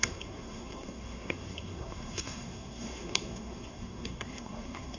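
Close-miked eating of ice cream with raspberries: soft mouth and chewing sounds with a few sharp clicks, and a spoon scooping in a glass dish, over a low steady hum.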